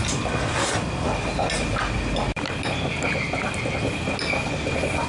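Metal spoon lightly clinking against a glass bowl of braised beef stew: a few faint, scattered ticks while eating.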